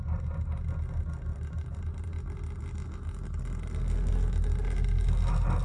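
Low, rumbling drone of a horror film's background score, growing louder about four seconds in.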